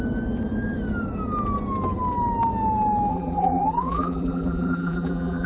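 Police car siren on a wail, over the steady drone of the patrol car's engine and tyres at highway speed. The pitch falls slowly for about three seconds, then sweeps quickly back up and climbs again near the end.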